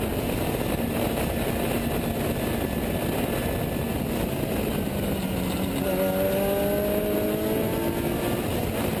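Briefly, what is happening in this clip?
Onboard sound of a Juno SSE's Honda Type R four-cylinder engine racing at full throttle, its pitch climbing through the revs and dropping at each gear change, under a loud steady rush of wind and road noise in the open cockpit.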